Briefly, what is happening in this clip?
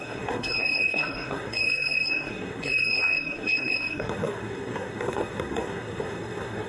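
Burglar alarm control panel sounding its exit-delay warning after being armed.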